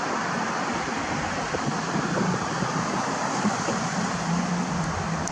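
Road traffic on a busy multi-lane street: the steady noise of passing cars, starting abruptly just after the start.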